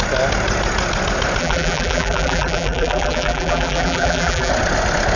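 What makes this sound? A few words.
tractor engine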